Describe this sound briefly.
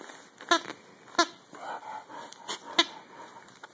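Squeaker in a plush chew toy squeaking as a dachshund puppy bites down on it: about six short, high squeaks at irregular intervals, with soft chewing and rustling in between.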